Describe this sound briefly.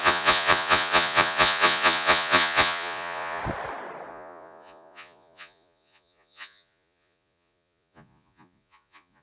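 Rifle fired in two long, rapid strings of shots at an even pace, each string of several dozen rounds, with the echo fading away after the last shot. A few small clicks and knocks come in the pause between the strings.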